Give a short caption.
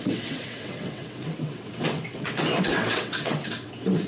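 Scattered light knocks and clicks of kitchen things being handled and set down.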